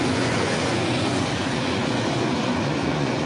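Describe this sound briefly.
A field of dirt-track modified race cars running at racing speed, their V8 engines loud and continuous, with several engine notes rising and falling over one another as the cars pass.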